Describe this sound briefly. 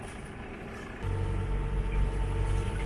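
Sailboat's engine running steadily.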